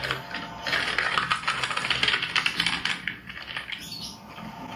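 Twin-shaft industrial shredder tearing apart a metal Gold Play Button plaque: a dense crackling, crunching clatter of metal being ripped and chewed. It is loudest from about a second in to about three seconds, then fades.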